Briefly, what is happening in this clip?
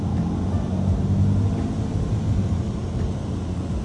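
Steady low rumble of outdoor background noise, with a faint hum in it and no clear events.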